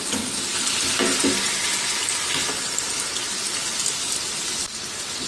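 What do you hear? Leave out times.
Donuts deep-frying in oil in an aluminium kadhai on low heat: a faint, steady sizzle. A slotted spoon knocks against the pan a few times as the donuts are turned.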